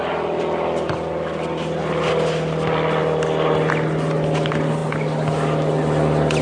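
A steady engine drone from a motor that is not in the picture, growing gradually louder, with a few sharp knocks of a ball being kicked, the loudest about four seconds in.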